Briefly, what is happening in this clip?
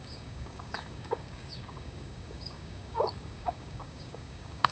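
Litter of young puppies whimpering and squeaking in short, scattered cries as they squirm together in the nest.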